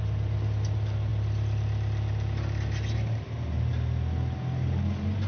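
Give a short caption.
Concrete pump running with a steady mechanical drone while it recirculates concrete through the hose line back into its own hopper.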